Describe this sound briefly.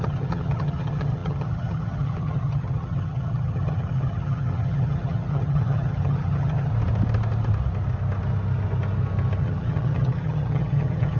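Engine of a small open vehicle running steadily as it drives across grass, a low even hum with light rattles from the ride.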